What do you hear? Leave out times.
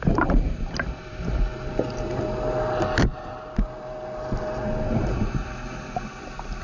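Underwater sound picked up by a submerged camera along a fouled boat hull: gurgling bubbles and water noise in irregular rumbling surges, with scattered clicks and knocks and a faint steady hum.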